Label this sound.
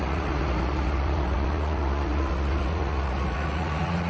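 vehicle engine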